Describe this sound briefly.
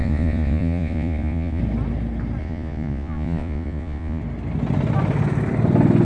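Classic cars' engines running at low speed as the cars roll slowly past one after another.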